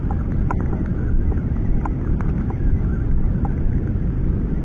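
Steady low rumbling noise of wind and water on the microphone while fishing from a small craft on a lake. A few faint, brief, high-pitched chirps come at irregular moments.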